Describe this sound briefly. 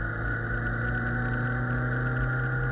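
Motorcycle engine running steadily at road speed under a low rumble.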